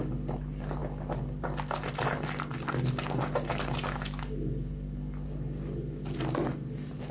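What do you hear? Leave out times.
Hands squeezing and kneading thick soap lather: a faint, irregular wet crackling of foam with a few sharper pops scattered through.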